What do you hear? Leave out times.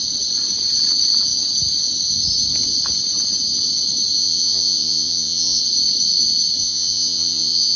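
Night insect chorus of crickets: steady high-pitched trilling in several overlapping pitch bands.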